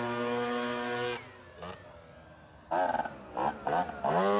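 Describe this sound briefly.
Adly Silver Fox two-stroke scooter with a 70cc big-bore kit, ridden and revved hard.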